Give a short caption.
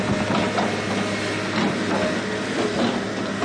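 Small electric motor and plastic gearbox of a corded toy excavator whirring steadily as its arm and bucket work, with scattered clicks and sand scraping and spilling.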